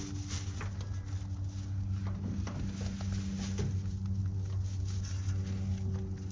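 Young rabbits rustling in hay and shuffling on a wire-mesh floor: scattered small rustles and clicks. Under them runs a steady low hum.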